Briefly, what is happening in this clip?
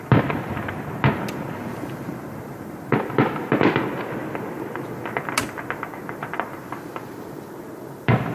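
Aerial fireworks display: shells bursting with sharp bangs, each trailing off in a short echo.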